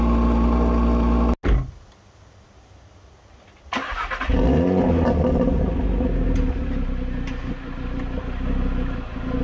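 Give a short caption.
Audi RS3's turbocharged five-cylinder engine cold-starting through its exhaust: it catches with a loud flare and settles into a steady high cold idle.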